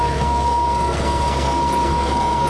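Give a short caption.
Norfolk Southern diesel locomotives passing close by under power, engines giving a steady low drone over the clatter of the train.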